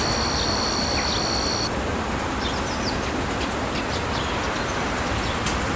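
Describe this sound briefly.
City ambience: a steady wash of distant traffic noise, with birds chirping faintly now and then.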